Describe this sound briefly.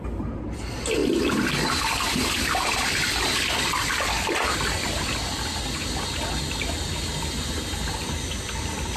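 A few light knocks.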